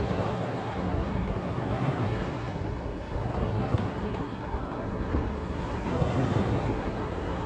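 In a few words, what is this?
surf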